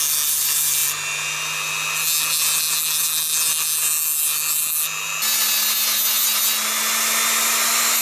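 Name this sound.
rotary tool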